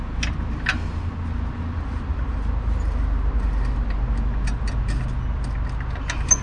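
Short clicks and taps from hand-handling the drill press's metal parts, coming thicker in the second half, over a steady low rumble.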